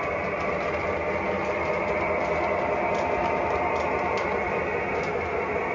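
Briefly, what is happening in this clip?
Lionel O gauge train of 6464-series boxcars rolling steadily along the track: a continuous whirring rumble of wheels on rails.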